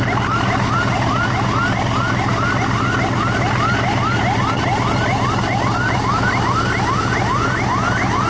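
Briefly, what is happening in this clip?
Boat engine running steadily under way.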